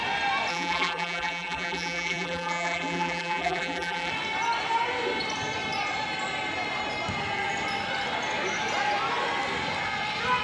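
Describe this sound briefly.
A basketball being dribbled on a hardwood gym floor, with sneakers squeaking and a crowd talking around it in a large, echoing gym.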